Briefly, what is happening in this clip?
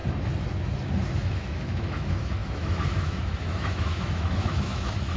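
Diesel freight locomotive passing close by: its engine runs with a steady low drone, mixed with the rolling noise of steel wheels on the rails.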